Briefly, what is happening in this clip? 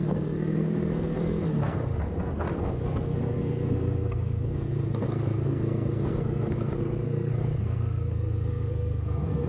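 Yamaha sport motorcycle's engine running under way, close to the handlebar-mounted camera.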